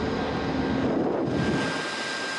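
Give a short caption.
VIA Rail GE P42DC diesel locomotive running while the train stands at the platform.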